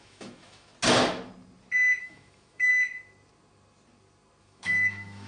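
Microwave oven being loaded and started: a knock, then the door slamming shut, two keypad beeps as the time is set, and a third beep as the oven starts running with a low steady hum. It is heating cold porcelain paste for a short extra burst because the paste is still a little sticky.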